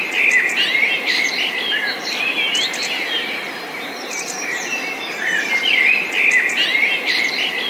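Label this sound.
birds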